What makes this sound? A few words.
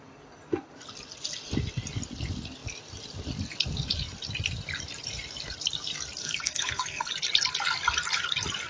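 water tap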